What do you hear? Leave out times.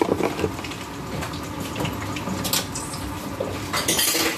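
A skillet of squash in tomato broth simmering on the stove, with a utensil knocking against the pan a few times.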